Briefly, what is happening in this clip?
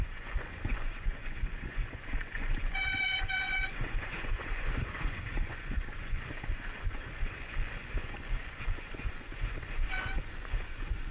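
Fat-tyre bike riding over packed snow: a steady crunching rumble of the wide tyres, with frequent small knocks and rattles from the bike over bumps.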